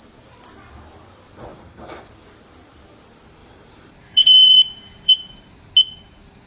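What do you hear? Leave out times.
Timmy TFS50W fingerprint and card access-control keypad beeping: a run of short, high-pitched key-press beeps.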